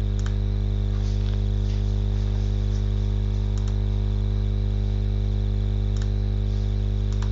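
Steady electrical hum in the recording, with a few faint computer mouse clicks scattered through it.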